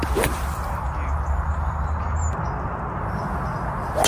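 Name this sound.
golf club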